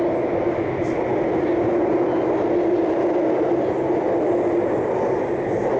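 Bangkok MRT Blue Line metro train running between stations, heard from inside the car: a loud, steady rumble with an even hum.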